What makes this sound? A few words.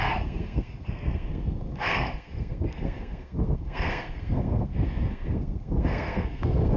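breathing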